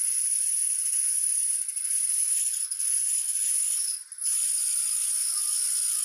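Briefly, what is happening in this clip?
Corded electric drill boring a hole freehand through a metal plate clamped in a bench vise, the bit grinding into the metal with a steady high whine.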